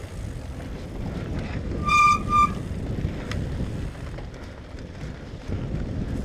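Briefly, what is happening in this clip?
Wind buffeting a helmet-mounted camera microphone and tyres rumbling over a dirt trail on a mountain bike descent.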